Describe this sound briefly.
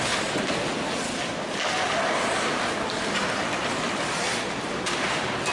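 Ice hockey play: skate blades scraping on the ice, with scattered knocks of sticks and puck.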